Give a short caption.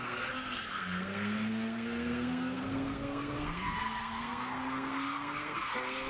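A car spinning donuts.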